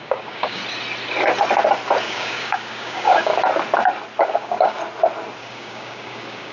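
Metal tongs clinking and knocking against a steel sauté pan as butter is worked into the pan sauce, in a quick irregular run of clicks that stops about four and a half seconds in, over a faint sizzling hiss.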